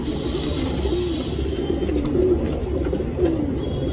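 Pigeons cooing: a string of short, low, wavering coos.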